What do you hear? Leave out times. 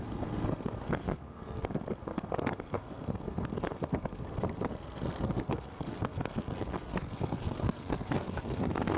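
Aprilia Pegaso 650 Strada's single-cylinder engine running as the motorcycle is ridden along, mixed with wind buffeting the microphone.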